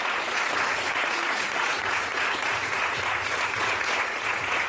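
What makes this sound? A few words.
audience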